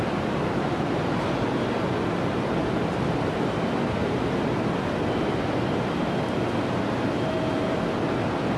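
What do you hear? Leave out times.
Steady rumble and hiss of a distant JR Central 373 series electric train approaching along the track, still far off.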